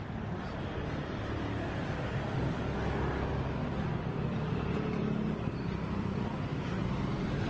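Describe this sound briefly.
City street traffic on a wet road.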